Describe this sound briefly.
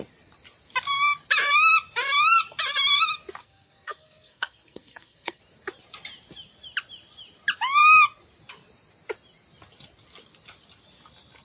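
Baby monkeys giving short, high squeaky calls that rise and fall in pitch, in quick runs of three to six and singly in between.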